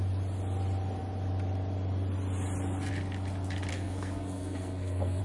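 A steady low hum, even and unchanging, that cuts off suddenly near the end.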